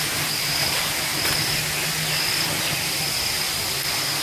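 Insects trilling in a steady high-pitched tone with short breaks, over an even outdoor hiss and a low steady hum.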